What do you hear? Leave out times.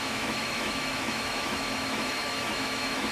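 Creality Ender 3D printer printing: its stepper motors whir, their pitch shifting as the print head and bed move. Underneath runs the steady whine of its cooling fans.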